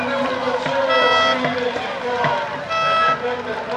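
Spectators shouting and cheering, with two short, steady horn blasts, one about a second in and one about three seconds in, the kind sounded as dragon boats cross the finish line.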